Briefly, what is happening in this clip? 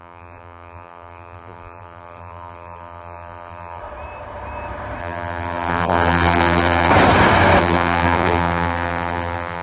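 A level crossing's audible warning alarm warbles over and over.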